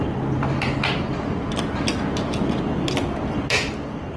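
Plastic snap-circuit pieces being handled and pressed together on their metal press-stud connectors: a series of irregular sharp clicks, the loudest about three and a half seconds in.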